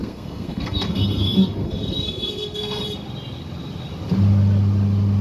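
Tyre-changer machine's electric turntable motor humming steadily while a motorcycle tyre is worked onto the rim. It runs briefly about half a second in, then loudly for about a second and a half near the end, starting and stopping abruptly, over steady workshop and street noise.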